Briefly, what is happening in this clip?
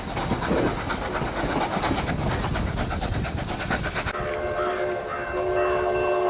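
A narrow-gauge passenger train heard from an open coach window: wheels clickety-clacking over the rail joints and wind rushing past.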